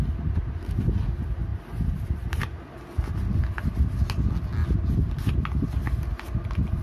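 Sheet of paper being folded and creased by hand, rustling with a few short, sharp crinkles, over an uneven low rumble.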